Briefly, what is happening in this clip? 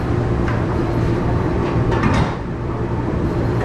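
Steady hum and rush of a commercial dishwasher and its exhaust hood running, with dishes and racks clattering a few times.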